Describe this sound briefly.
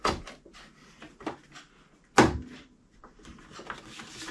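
Scattered clicks and knocks of a boiler's plastic control box and wiring being handled during installation.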